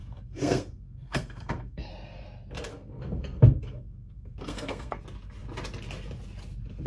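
Scattered clicks, taps and light rustling of makeup palettes and cases being picked up and set down on a counter, with one sharper knock about three seconds in.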